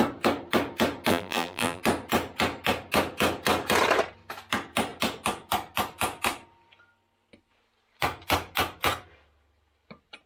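Hammer driving a steel chisel between two spot-welded 1 mm coated steel sheets clamped in a vise, a chisel test of whether the spot weld holds: a fast run of sharp metallic blows, about four a second, that thins out toward the end, then after a pause a short burst of four more blows.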